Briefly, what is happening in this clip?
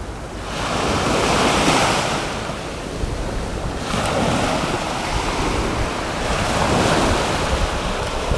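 Small sea waves breaking and washing up a sandy beach at the water's edge.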